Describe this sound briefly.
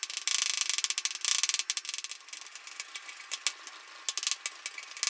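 Chef's knife rapidly chopping garlic cloves on a wooden cutting board.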